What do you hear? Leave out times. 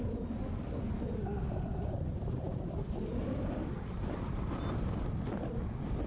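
Wind blowing hard across the microphone, a loud steady rumble with gusty swells.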